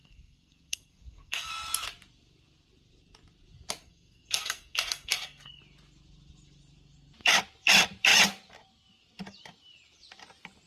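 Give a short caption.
Metal hand tools clinking and clanking against a small diesel engine while its open crankcase is probed and worked on. The knocks are scattered.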